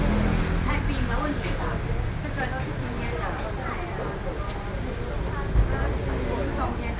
Línyí St, Zhongzheng District - Traditional markets